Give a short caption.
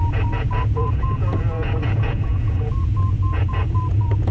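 A glider variometer's audio tone slides slowly up and down in pitch, its pitch following the sailplane's climb and sink.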